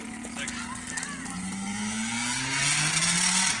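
Dirt bike engine revving up, its pitch climbing steadily for about two seconds, then dropping suddenly near the end.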